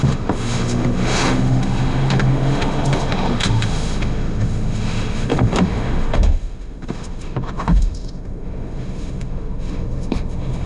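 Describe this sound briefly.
Inside a Mercedes-Benz C-Class cabin.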